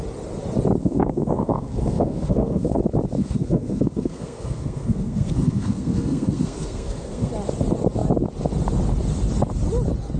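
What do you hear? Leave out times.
Snowboard sliding and scraping over snow, with heavy wind noise buffeting the action camera's microphone; the rushing noise rises and falls as the rider carves down the run.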